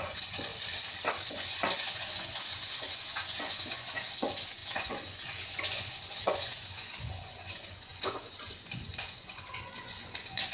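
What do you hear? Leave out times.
Shredded cabbage, onion and bell pepper strips sizzling in hot oil in a pan over high heat, with short clicks and scrapes of a spatula against the pan as they are stirred.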